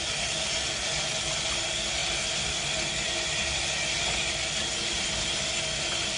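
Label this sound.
water tap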